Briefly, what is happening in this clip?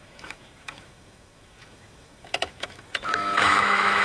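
Scattered light metallic clicks as a spiral-flute tap is worked into a hole in a steel boring-bar holder on a mini lathe.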